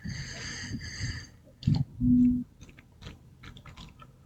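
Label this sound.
breathing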